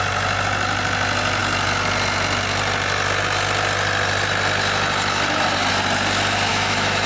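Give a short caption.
New Holland 785 skid steer's engine running steadily.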